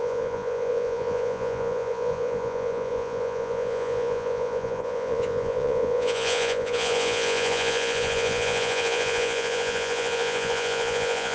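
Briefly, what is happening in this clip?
Electric wood lathe running with a steady motor hum.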